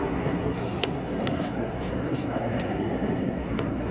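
Indoor room ambience with a faint murmur of voices, and two sharp clicks about one and one and a half seconds in.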